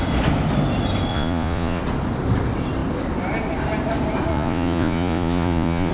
Laguna de Términos, Lomas de la Trinidad, León, Gto., Mexico - In front of the Tortilleria Sagrado Corazon de Jesus in Lomas de la Trinidad.
I made this recording on October 11th, 2021, at 14:22 p.m.
I used a Tascam DR-05X with its built-in microphones and a Tascam WS-11 windshield.
Original Recording:
Type: Stereo
Frente a la Tortillería Sagrado Corazón de Jesús en Lomas de la Trinidad.
Esta grabación la hice el 11 de octubre de 2021 a las 14:22 horas.
Usé un Tascam DR-05X con sus micrófonos incorporados y un parabrisas Tascam WS-11.
Guanajuato, México, 11 October 2021